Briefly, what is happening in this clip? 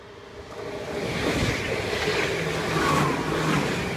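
NS ICMm electric intercity train passing at close range.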